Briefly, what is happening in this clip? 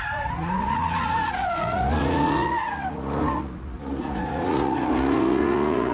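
Dodge Charger doing donuts: tires squealing in a steady high screech while the engine revs rise and fall over and over.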